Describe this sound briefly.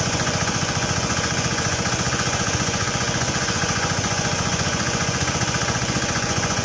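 Motorized high-pressure sprayer pump running steadily.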